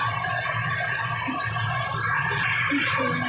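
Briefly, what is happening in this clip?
Ginger and garlic slices frying lightly in oil in a wok, with light crackling over a low hum.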